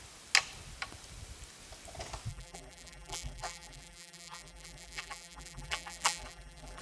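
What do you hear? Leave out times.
Falling snow ticking and pattering at irregular intervals, with gusts of wind rumbling on the microphone.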